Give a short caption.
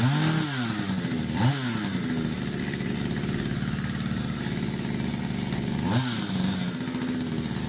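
Small two-stroke petrol chainsaw running.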